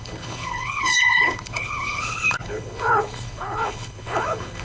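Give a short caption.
Newborn Kuvasz puppies squeaking and whimpering almost without pause: many short cries that rise and fall in pitch.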